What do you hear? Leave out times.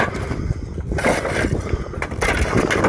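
Shovels and hoes scraping through broken brick rubble, with a few sharp knocks as the tools strike the bricks.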